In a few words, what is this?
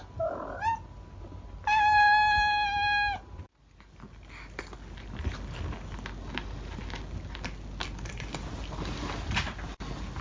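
cat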